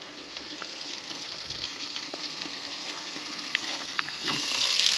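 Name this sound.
frying food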